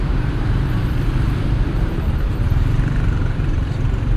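Street traffic: a steady low rumble of vehicle engines and tyres.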